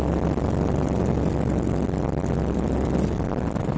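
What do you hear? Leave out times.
Boeing 737 jet engines at takeoff thrust, heard from inside the cabin over the wheels rumbling on the runway.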